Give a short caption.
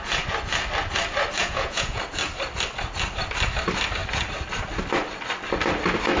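Hand hacksaw cutting through a thin ring of PVC pipe, in quick, even back-and-forth strokes.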